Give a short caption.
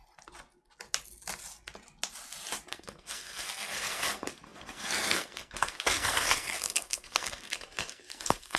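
Cardboard vinyl record mailer being torn open by hand: scattered rustles and clicks of handling.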